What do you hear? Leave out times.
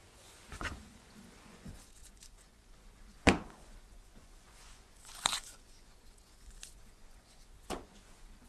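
Metal spoon scooping mashed-potato pierogi filling out of a ceramic bowl, with about half a dozen sharp clinks of spoon against bowl.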